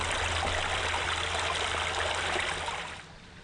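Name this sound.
stream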